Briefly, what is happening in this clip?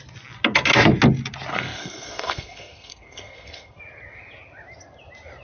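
Sharp metallic knocks from a homemade steel-framed tipping trailer box being handled.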